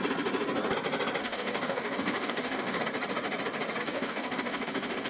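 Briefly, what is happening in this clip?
Toy train running along its track, its motor and wheels making a fast, even mechanical clatter.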